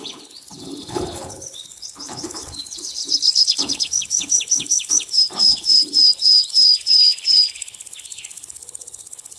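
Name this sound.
budgerigar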